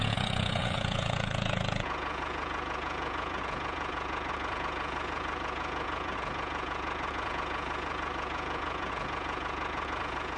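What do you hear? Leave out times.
Diesel tractor engine running steadily.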